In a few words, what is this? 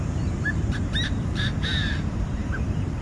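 francolin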